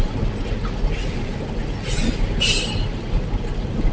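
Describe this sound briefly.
Steady low rumble of a truck's diesel engine.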